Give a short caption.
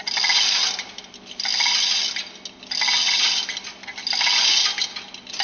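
Hand chain of a chain hoist being pulled in repeated strokes.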